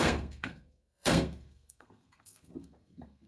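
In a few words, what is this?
hammer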